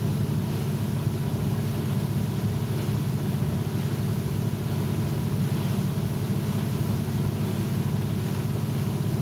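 Boat running underway on a single outboard engine after the other's lower unit was knocked out: a steady, loud low drone of engine, hull and wind.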